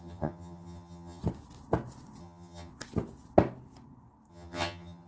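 Tarot cards being handled on a tabletop: about eight light, irregular taps and clicks. The sharpest come a little past the middle.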